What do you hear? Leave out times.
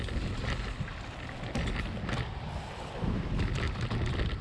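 Mountain bike descending a rough, rocky trail: tyres, chain and frame rattling and knocking over stones in quick irregular clicks, under a steady rumble of wind on the microphone.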